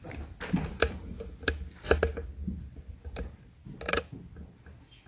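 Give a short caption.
Handling noise: scattered small clicks and knocks over an uneven low rumble.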